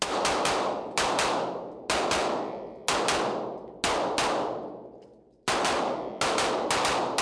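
CZ Tactical Sport 2 Orange 9mm pistol firing at an indoor range, each shot ringing on in the room's echo. Double taps come about a second apart, then a quicker string of about five shots begins about five and a half seconds in.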